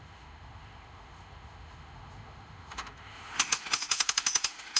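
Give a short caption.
Electric jackhammer pounding the steel drive cap of a 1¼-inch sandpoint well pipe to drive it into the ground.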